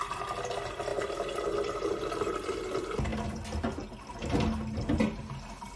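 Water from a countertop water dispenser's tap running into a tumbler. It starts suddenly about half a second in and runs steadily for about three seconds, followed by a few low knocks of the tumbler being handled.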